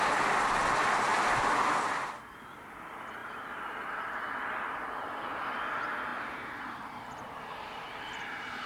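BMW 5 Series Gran Turismo at road speed: a steady rush of tyre and wind noise that cuts off suddenly about one and a half seconds in. A much fainter rush follows, swelling and fading, with a faint steady high tone over it.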